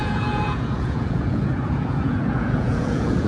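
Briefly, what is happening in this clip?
City street traffic with steady road noise.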